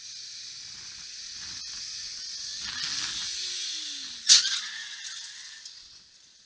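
Low street traffic heard through a dash cam, then one sharp crash of a road collision about four and a half seconds in, ringing briefly as it fades before the sound cuts out.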